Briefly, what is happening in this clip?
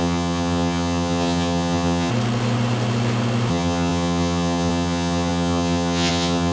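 Steady low mechanical hum.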